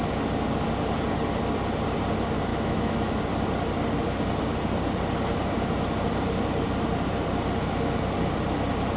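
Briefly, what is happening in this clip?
Route bus's diesel engine and road noise heard from inside the cabin while driving.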